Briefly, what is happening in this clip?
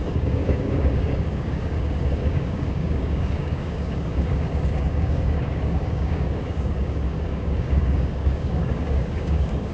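Heavy plow truck driving through deep snow, heard from inside the cab: a steady low rumble of engine and road noise that swells and dips unevenly, with the storm's wind against the truck.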